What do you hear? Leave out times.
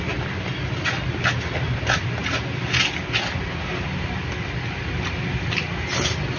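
Close-up eating sounds: irregular sharp clicks and smacks from a plastic spoon scraping rice out of a paperboard takeaway box and from chewing, over a steady low hum.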